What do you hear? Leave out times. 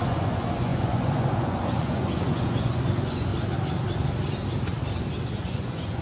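Steady outdoor background noise with a low hum.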